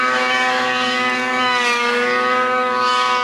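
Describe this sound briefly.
Snowmobile engine at high revs as the sled climbs a steep chute.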